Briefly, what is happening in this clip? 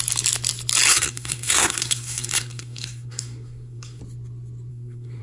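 Foil wrapper of an Upper Deck hockey card pack being torn open.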